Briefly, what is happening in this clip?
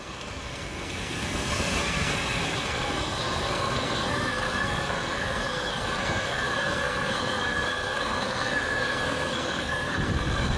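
A freight train hauled by a BR186 electric locomotive running past with a long rake of car-transporter wagons. The wheels and wagons make a steady rolling noise under a sustained high-pitched wheel squeal.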